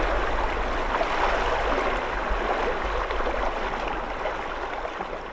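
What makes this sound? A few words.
river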